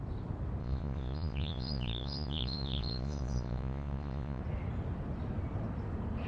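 A songbird sings a quick run of about a dozen short, high chirps, each sweeping downward, from about a half to three and a half seconds in, with a faint chirp or two near the end. Under it is a steady low outdoor rumble.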